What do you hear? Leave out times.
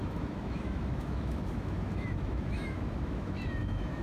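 Stray cat meowing over a steady low rumble.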